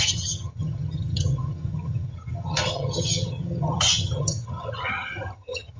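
Metal spoon scraping and clinking against a plate as rice is scooped up, with a few sharp clinks, over a low steady hum that fades out a little past halfway.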